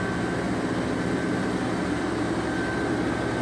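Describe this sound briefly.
Colmar T2400 road-rail excavator running steadily, its diesel engine and hydraulics working as the boom and attachment move.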